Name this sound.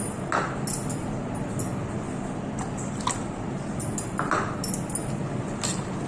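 spoon and pot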